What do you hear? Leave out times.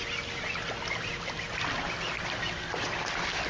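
Birds calling, a scattering of short chirps and squawks over steady outdoor background noise.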